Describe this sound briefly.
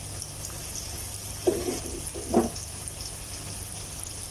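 Masala-coated chicken pieces sizzling steadily as they fry in hot oil in a metal pan, with scattered sharp knocks of a spoon against the pan as the pieces are turned.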